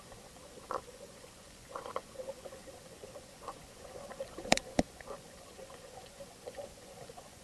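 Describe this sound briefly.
Muffled underwater ambience picked up by a submerged camera: a faint, wavering murmur of water with scattered sharp clicks.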